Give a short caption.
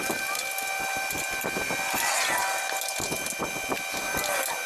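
Scattered light metallic clinks and rattles of steel shop-crane parts and hardware being handled and fitted together during assembly.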